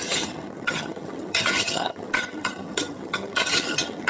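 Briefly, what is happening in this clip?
A metal spoon stirring sliced mushrooms in butter and oil in a large stainless steel stockpot, scraping and clinking against the pot at irregular moments.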